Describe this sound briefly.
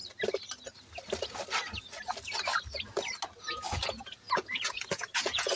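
Black francolin hen and chicks feeding on dirt.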